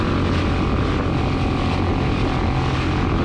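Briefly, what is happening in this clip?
Boat motor running steadily at an unchanging speed, with a constant hum and whine and a hiss of wind over it.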